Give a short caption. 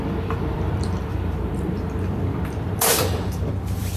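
Low, steady rumble of strong wind.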